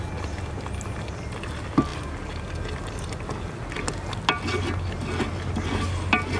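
Thick cashew and onion gravy being stirred in a large metal pot with a wooden spatula: the spatula knocks and scrapes against the pot, once about one and a half seconds in and then in a run of clicks from about halfway on, over a steady low rumble.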